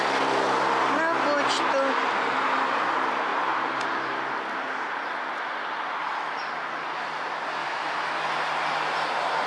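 Road traffic by a wide city street: a passing motor vehicle's steady engine hum and tyre noise, loudest in the first few seconds and fading away by the middle.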